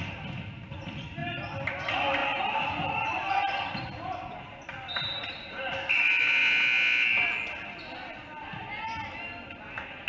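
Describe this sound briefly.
Basketball dribbling on a hardwood gym floor, with voices echoing in the gym.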